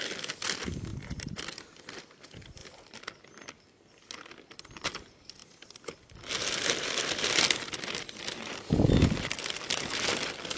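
Plastic bag crinkling and rustling as it is handled, in runs of short crackles that get louder past the middle, with one brief low sound about nine seconds in.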